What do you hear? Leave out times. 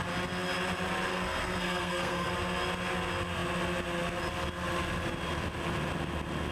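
DJI Phantom quadcopter's electric motors and propellers whining in flight, heard from the camera mounted on the drone. The pitch slides down and back up a few times as the motor speeds change.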